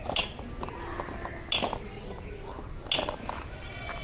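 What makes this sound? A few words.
toy tractor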